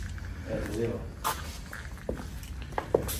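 A faint voice speaking briefly about half a second in, with a few light clicks and knocks over a low steady hum.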